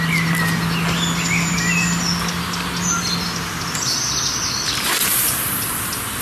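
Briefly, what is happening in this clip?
Lakeside ambience with small birds chirping now and then.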